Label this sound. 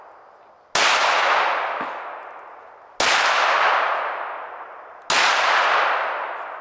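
pistol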